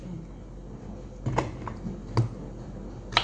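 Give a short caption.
Kitchen knife cutting through a zucchini and knocking on a wooden cutting board, a sharp knock with each slice. The slices come in runs of quick cuts with short pauses between.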